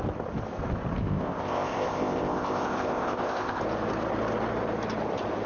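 Towing vehicle's engine running steadily while tyres roll over loose gravel, pulling a wrecked car on a tow rope, with some wind on the microphone. The gravel noise swells in the middle of the pull.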